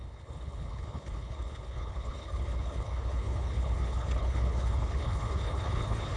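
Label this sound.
diesel locomotive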